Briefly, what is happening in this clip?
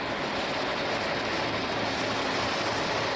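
Bangladesh Railway diesel-electric locomotive running along the platform toward the camera, its engine drone steadily growing louder as it approaches.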